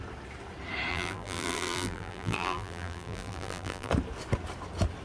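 Steady rain heard from indoors through a closed window. A rushing swell builds about a second in and cuts off near two seconds, then a few sharp taps come near the end.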